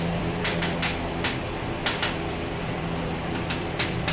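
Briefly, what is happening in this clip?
Chalk writing on a chalkboard.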